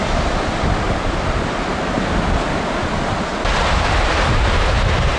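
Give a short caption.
Small sea waves lapping and washing up a sandy, pebbly shore, with wind buffeting the microphone.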